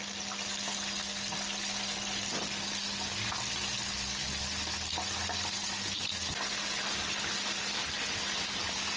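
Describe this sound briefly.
Flour-battered chicken pieces deep-frying in a pot of hot oil: a steady sizzle and crackle of bubbling oil, with small clicks scattered through it.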